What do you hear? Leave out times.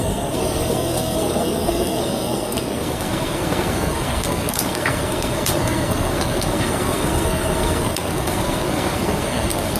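Wood fire crackling in a fire pit.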